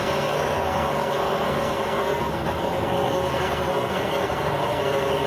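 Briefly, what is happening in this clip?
Drag-racing cars' engines idling and revving at the starting line, several engine notes at once.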